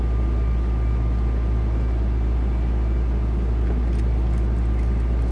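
A steady low hum, likely from a room fan or appliance, runs at an even level. Over it come a few faint small metallic clicks in the second half, from the small brass lock's parts being handled as it is taken apart.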